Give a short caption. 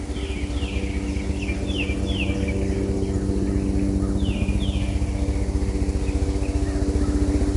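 A bird calling over and over in short quick chirps, in little groups.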